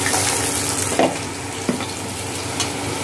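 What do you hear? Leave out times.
Hot mustard oil sizzling in a nonstick wok as fried fish are lifted out with a spatula, with scattered clicks of the spatula against the pan.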